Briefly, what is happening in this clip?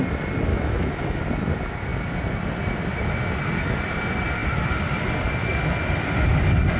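Boeing 767-200 freighter's two turbofan engines at takeoff power.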